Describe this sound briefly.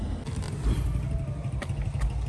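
Steady low rumble of a vehicle's engine and road noise as it drives slowly, heard from on board, with a few faint ticks.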